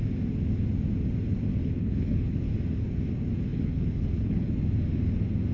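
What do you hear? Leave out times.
Light aircraft's piston engine and propeller droning steadily in cruise, heard inside the cabin as a loud, even low drone with no change in pitch.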